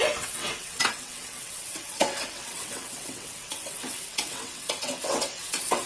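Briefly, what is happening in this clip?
Bottle gourd pieces frying with onion, tomato and spices in an aluminium pot with a steady sizzle. A ladle stirs them, scraping and knocking against the pot about a dozen times.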